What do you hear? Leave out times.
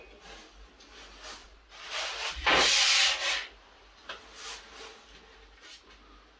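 Hand tools being handled on an MDF board.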